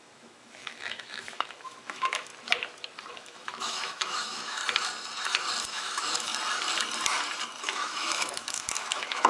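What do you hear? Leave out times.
Hand brace driving an adjustable expansive bit through a wooden board, the cutter scraping and crackling as it bores a 1 1/8-inch hole.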